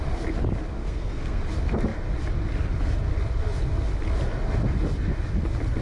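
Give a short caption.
Wind buffeting the microphone of a Cannondale Topstone gravel bike rider at riding speed. Under it are steady tyre rumble on a dirt trail and frequent short knocks and rattles from the bike over bumps.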